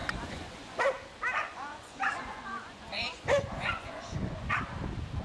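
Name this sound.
dog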